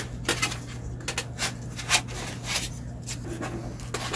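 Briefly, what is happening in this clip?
Packing foam being worked out from under a 3D printer's plastic-wrapped heated bed by hand: scattered short rustles and scrapes.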